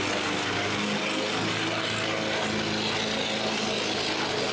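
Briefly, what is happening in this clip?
Walk-behind lawn mower running steadily while cutting grass, a constant motor hum over the rush of the blade.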